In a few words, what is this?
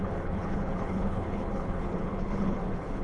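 horn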